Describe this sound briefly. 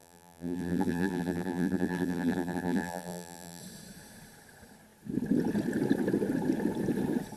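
Scuba diver breathing through a regulator underwater, heard through the camera housing.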